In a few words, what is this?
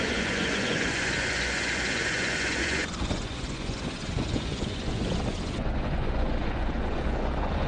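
helicopter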